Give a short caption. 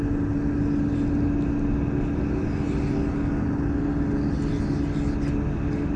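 Steady low mechanical hum and rumble.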